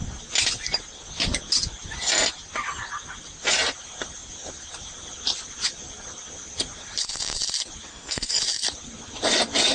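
Small steel parts handled and set down on a metal work surface: scattered sharp clicks and clinks, with two brief scrapes about halfway through.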